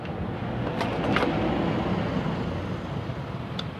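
Rumbling noise of a passing motor vehicle, swelling over about two seconds and then fading, with a couple of light clicks about a second in.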